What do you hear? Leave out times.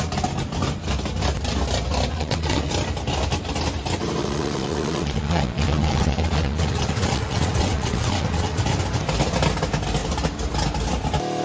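Drag car engine running on a hub dyno, loud and rough.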